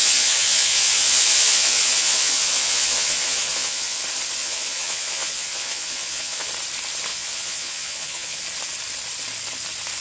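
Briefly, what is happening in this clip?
Tilapia frying in hot oil.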